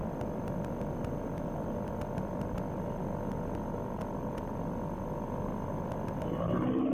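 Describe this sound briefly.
Paramotor engine on a trike being throttled back.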